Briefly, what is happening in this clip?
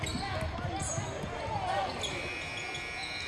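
A basketball bouncing on a hardwood gym floor during play, amid continuous voices in the hall.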